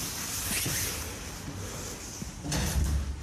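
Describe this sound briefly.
Footsteps walking at an even pace along an indoor corridor floor.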